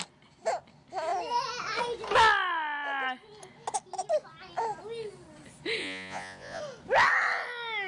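Infant laughing and squealing in bursts, with two loud high calls that fall in pitch, about two and a half and seven seconds in.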